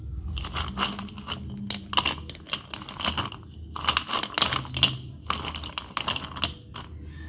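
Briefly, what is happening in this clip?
Slate pencils clicking and clattering against each other and the stainless steel bowl as a hand rummages through them, in two busy spells of rapid clicks with a short lull between.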